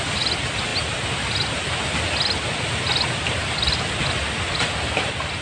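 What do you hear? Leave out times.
Outdoor ambience: a steady hiss.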